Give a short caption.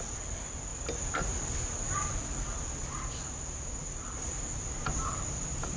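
A steady, high-pitched whine with a low hum beneath, and a few faint clicks as a 6X4 vacuum tube's pins are worked into their socket in a Hammond B3 organ chassis.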